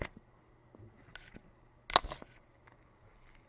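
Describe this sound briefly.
Foam-bead slime (floam) in a plastic tub, close-miked, being poked and pressed with a stick: scattered small crackles and squishy clicks as the beads pop and shift.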